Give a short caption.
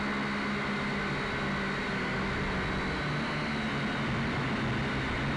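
Quadcopter's electric motors and propellers whirring, heard close up from the camera on board: a loud, steady drone of several tones that waver slightly in pitch as the craft manoeuvres.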